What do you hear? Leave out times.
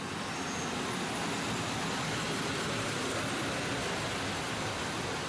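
PKP Intercity passenger coaches rolling past along the platform.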